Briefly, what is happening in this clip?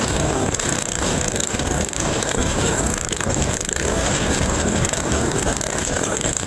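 Seatpost-mounted camera rattling hard against its mount on a road bike coasting downhill, many quick knocks over a steady rush of wind and tyre noise on the asphalt.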